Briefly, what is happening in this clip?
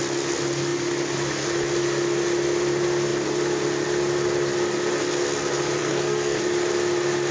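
Motorboat engine running steadily at cruising speed.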